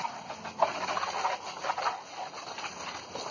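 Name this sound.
hose spray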